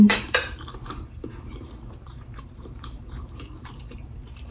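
A person eating a mouthful of yellow rice: a short hummed "mm" with the mouth full, then a few sharp mouth clicks and soft, faint chewing.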